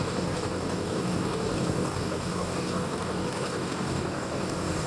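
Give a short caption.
Ford 861 tractor's freshly rebuilt four-cylinder diesel engine pulling a ripper through the ground in low gear, working steadily under load.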